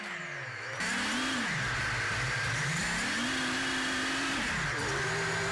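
A motor revving up and down again and again, its pitch falling, rising, holding and falling. A loud rushing hiss joins in about a second in.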